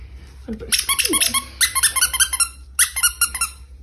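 Squeaker in a plush dog toy squeezed rapidly over and over, a high-pitched squeak with each squeeze, in three quick bursts.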